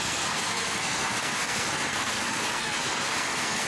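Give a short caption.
A 2000-wala string of firecrackers going off.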